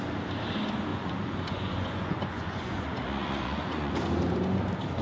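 Opel Cascada convertible driving with the roof open and windows down: a steady rush of wind and road noise, with the low hum of its 1.6-litre petrol engine underneath.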